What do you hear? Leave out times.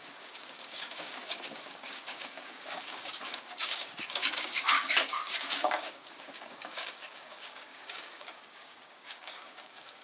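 Havanese puppies playing on a wooden deck.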